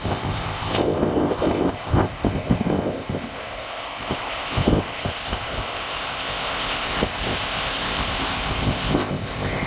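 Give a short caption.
Split-body Heil Multitask SL garbage truck working at the curb: the engine runs steadily under the packer's hydraulics.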